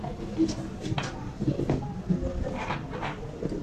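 Scissors snipping notches into the curved seam allowance of a sewn fabric sleeve: a few faint, separate snips.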